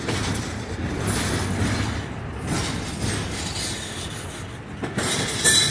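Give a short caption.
Double-stack container train's well cars rolling past at close range.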